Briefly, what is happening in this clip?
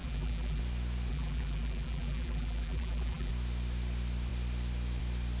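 Steady electrical hum with a faint hiss, unchanging throughout; no speech or other sound comes through.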